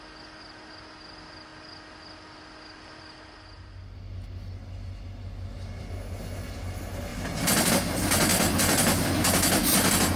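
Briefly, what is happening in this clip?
VIA Rail passenger train led by EMD F40PH-3 diesel locomotives passing close by. A steady low diesel drone builds in.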